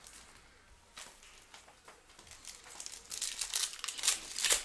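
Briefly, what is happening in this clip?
Foil wrapper of a Donruss Optic football card pack torn open and crinkled by hand.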